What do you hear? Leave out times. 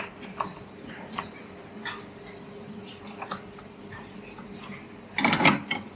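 Crockery and cutlery clinking and knocking as a barista works the counter: cups, saucers and spoons set down and handled in irregular sharp clinks, over a low steady machine hum.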